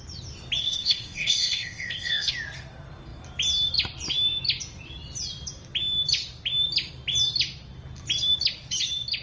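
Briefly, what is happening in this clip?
Caged prenjak singing vigorously.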